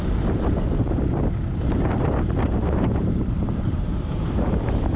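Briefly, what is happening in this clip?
Motorcycle being ridden at low road speed, its engine running steadily under heavy, gusty wind rumble on the microphone.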